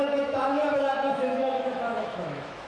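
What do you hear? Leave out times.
A man's voice through a public-address system holding a long chanted call on a steady pitch.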